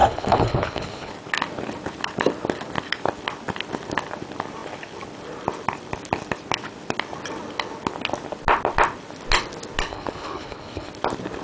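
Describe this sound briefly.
Metal spoon stirring a thick rice-powder and rose-water paste in a small glass bowl.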